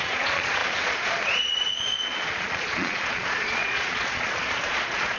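Studio audience applauding steadily, with a short high whistle about one and a half seconds in.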